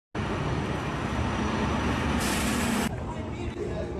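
City street traffic noise that begins abruptly a moment in, with a short loud hiss about two and a half seconds in that cuts off sharply.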